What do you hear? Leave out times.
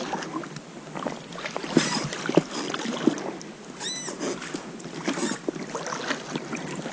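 Oars of a one-man pontoon boat dipping and pulling through calm water in uneven strokes: swishes and splashes, with occasional sharp knocks of the oars in their mounts.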